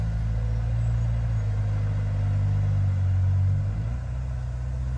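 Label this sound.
diesel engine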